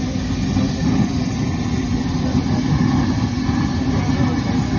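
Large wok of oil deep-frying potato pakoras on a street stove: a steady low rumble with a faint hiss of bubbling oil above it.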